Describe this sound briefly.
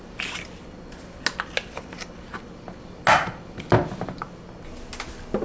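Plastic food tubs and lids clicking and knocking as lids are pressed on and snapped shut. It is a string of sharp clicks.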